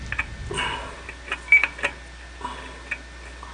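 Scattered light clicks and taps of a faucet supply line and its nut knocking against the sink's faucet shank as the line is fitted into place, with a brief scrape about half a second in and a sharper click about one and a half seconds in.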